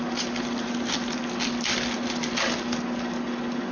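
Foil wrapper of a Select basketball card pack being torn open and the cards handled: soft crinkling and rustling with two short, sharp tearing sounds about two seconds in and half a second later. A steady low hum runs underneath.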